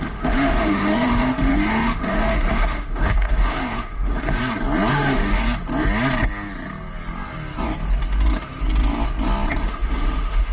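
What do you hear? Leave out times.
Yamaha dirt bike engine revving up and down as it is ridden hard, the throttle rising and falling continually.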